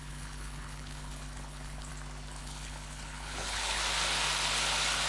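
Beef tenderloin steaks sizzling in butter on a hot non-stick tawa as the pieces are laid down. A faint sizzle with a few crackles at first, then a much louder, steady sizzle from about three seconds in.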